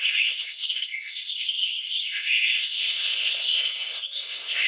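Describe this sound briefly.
A chorus of songbirds chirping and calling over one another, many short notes sweeping up and down in pitch.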